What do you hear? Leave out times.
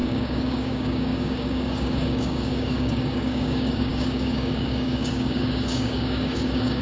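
Espresso machine running with a steady hum, and its steam wand hissing as milk is steamed.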